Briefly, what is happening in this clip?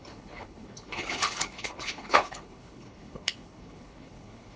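Plastic lightsaber hilt being handled on a desk.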